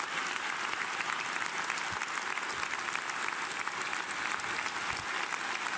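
A large audience in a theatre applauding steadily, dense clapping from many hands.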